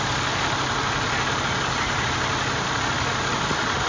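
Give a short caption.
Fire truck engine idling steadily, a constant low hum under a wash of even noise.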